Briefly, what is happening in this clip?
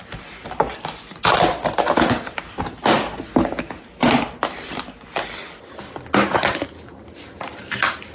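Plastic food-storage containers and their snap-on lids clicking and knocking against a countertop as they are opened, shut and set down, a dozen or more sharp knocks in a row. Later come two short rustles and a few lighter clicks.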